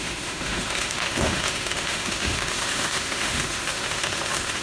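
Chicken thighs sizzling in a hot frying pan in their own sweet date-syrup marinade, with no added oil: a steady frying hiss with scattered small crackles.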